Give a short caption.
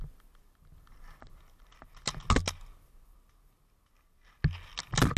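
Paintball markers firing, sharp pops in quick clusters.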